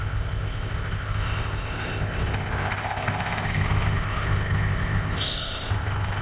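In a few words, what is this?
vehicle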